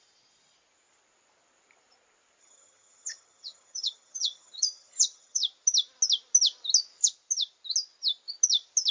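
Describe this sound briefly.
Saffron finch singing.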